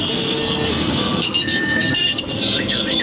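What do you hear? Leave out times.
Motorcycles and cars of a slow road procession, engines running together with horns honking throughout.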